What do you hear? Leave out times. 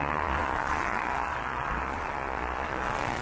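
Passing vehicle noise beside a wet city street.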